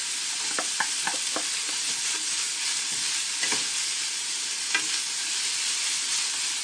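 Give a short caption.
Minced meat and chopped onion sizzling in a frying pan, with a wooden spatula stirring and knocking against the pan now and then.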